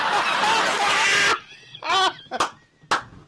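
Studio audience laughing, cut off suddenly about a second in. Then a man laughs in three short, breathy bursts.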